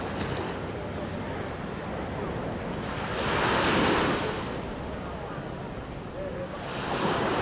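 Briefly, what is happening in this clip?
Sea waves washing in, with wind.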